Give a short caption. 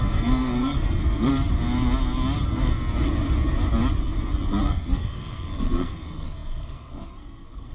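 Motocross dirt bike engine revving up and down through the gears, heard from on board over a steady rush of wind noise.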